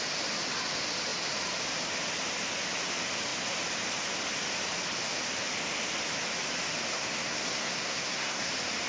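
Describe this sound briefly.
Multi-tiered waterfall pouring over rock ledges into a pool: a loud, steady rush of falling water.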